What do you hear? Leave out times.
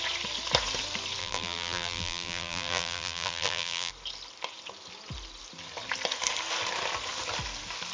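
Hardbody chicken pieces frying in a stainless steel pot, a steady sizzle with the clicks and scrapes of a wooden spoon stirring them.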